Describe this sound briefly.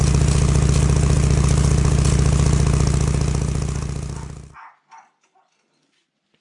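Harley-Davidson Shovelhead FLH's air-cooled V-twin running steadily.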